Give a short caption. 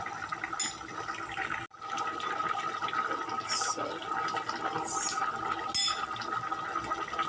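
A pot of tomato-based beef stew boiling, with a steady bubbling.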